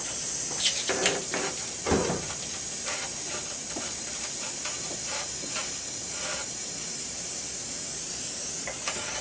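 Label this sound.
dental suction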